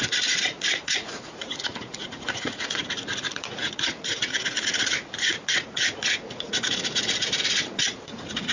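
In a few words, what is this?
scraper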